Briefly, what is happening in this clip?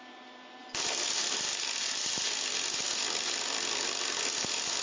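Wire-feed (MIG) welder arc crackling and sputtering as it lays a bead on steel frame metal.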